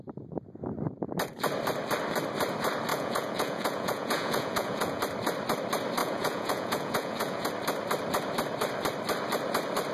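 AK-47 rifle (7.62×39 mm) fired in a steady rapid string, about four shots a second, starting about a second in and stopping near the end: a 40-round magazine emptied.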